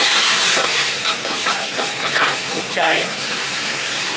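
A metal spatula stirs and scrapes through kway teow noodles, bean sprouts and prawns frying in sauce in a hot wok, with a steady sizzle. Several sharp clinks and scrapes of the spatula against the wok come in the first few seconds.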